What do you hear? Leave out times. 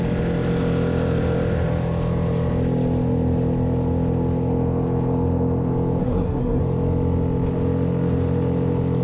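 Small outboard motor pushing a solo skiff at a steady trolling speed, with water rushing along the hull.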